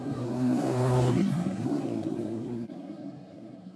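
A motor vehicle driving past. Its engine note grows louder, then drops in pitch as it goes by about one and a half seconds in, and the sound cuts off abruptly about three seconds in.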